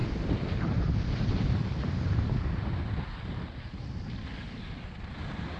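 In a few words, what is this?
skiing wind noise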